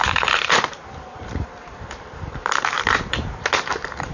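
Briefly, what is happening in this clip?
Clear plastic action-figure packaging crinkling and crackling as fingers work a spare head out of the tray, in irregular bursts of small clicks and rustles.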